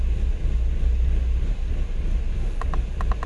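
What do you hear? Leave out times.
2003 Toyota Corolla's 1.8-litre inline-four engine idling, a steady low rumble. The engine has a misfire that makes it shake, and both oxygen sensors read 0 volts.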